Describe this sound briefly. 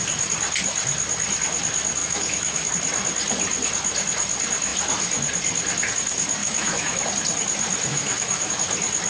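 Small wood fire burning on the ground, giving a couple of sharp pops from the burning logs over an even hiss. A steady high-pitched whine runs throughout.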